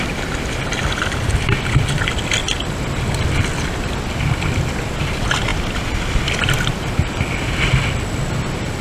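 Spinning rod and reel being handled: a sharp click about one and a half seconds in and a lighter one just after, with faint rustling and handling noise around them.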